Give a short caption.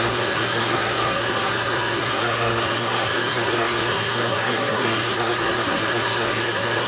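eMotion Tech 3D printer running, a steady machine hum and whir from its fans and motors with no breaks or changes in level.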